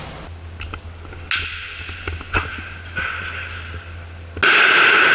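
Airsoft gunfire: two light sharp cracks, then a much louder one near the end, each leaving a ringing echo that dies away slowly in the large, empty warehouse.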